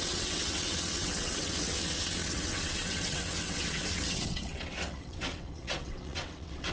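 Kitchen faucet running as fresh cilantro is rinsed under it, then shut off about four and a half seconds in, followed by a few light clicks.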